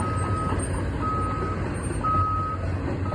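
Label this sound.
backup alarm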